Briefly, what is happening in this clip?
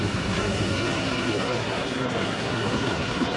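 Class 01 express steam locomotive 01 202 running past with its passenger train, the coaches' wheels rolling over the rails.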